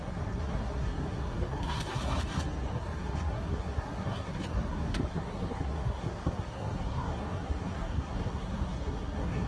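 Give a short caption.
Steady flight-deck noise of an Airbus A320 on final approach.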